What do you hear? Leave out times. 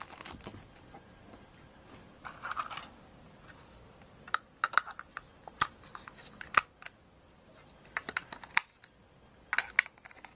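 AA batteries being fitted into the plastic battery compartment of a Playmobil toy bed and the plastic parts handled: irregular sharp clicks and taps, with a denser run of clicks later on.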